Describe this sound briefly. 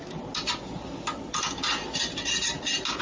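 Light, irregular metallic clicks and clinks as an exhaust heat shield and its clip and bracket are shifted and pressed against a motorcycle's exhaust pipe while being fitted.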